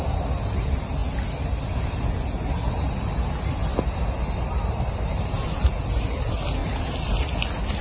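A steady, high-pitched chorus of insects in the grass, with a low rumble of wind on the microphone. One small click about five and a half seconds in.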